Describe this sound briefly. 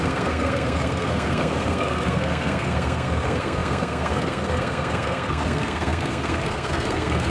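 Small fishing boat's engine running steadily, a constant low rumble.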